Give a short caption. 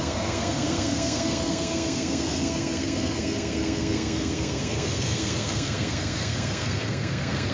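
Diesel freight locomotives rumbling as they approach and pass.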